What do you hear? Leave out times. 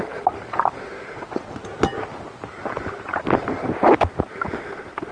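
Footsteps along a forest trail with irregular knocks, clicks and rustling from carried gear.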